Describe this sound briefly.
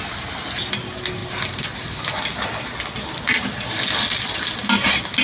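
Gram-flour-battered Malabar spinach leaves frying in oil in a shallow iron pan, a steady sizzle that swells several times as fresh battered leaves go in. Scattered sharp clicks sound over it.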